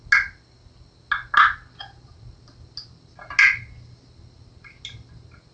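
Short squeaks and clicks, about half a dozen spaced over several seconds, from a strap-lock screw being turned by hand into a fresh pre-drilled hole in the bass body, biting snugly into the virgin wood. The sharpest clicks come about one and a half and three and a half seconds in.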